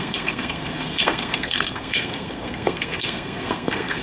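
Close-up eating: people chewing and biting into fried dried fish and rice, with short crisp crackles and mouth sounds scattered irregularly throughout.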